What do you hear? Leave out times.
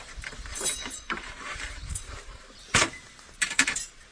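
Long thin wooden rolling pin knocking and rolling on a board as flatbread dough is rolled out: a series of sharp wooden clacks.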